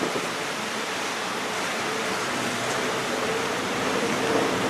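Steady rush of wind and water from a boat under way, with a boat engine's hum coming up under it about halfway through and growing a little louder toward the end.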